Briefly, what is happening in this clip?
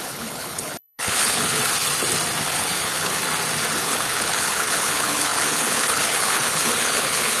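Pork and instant noodles sizzling steadily in a pot on the stove while a wooden spatula stirs them.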